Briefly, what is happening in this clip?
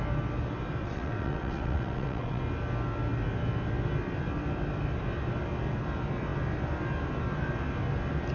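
Steady low machinery hum of a large factory building, a constant drone with several steady tones above it that does not change.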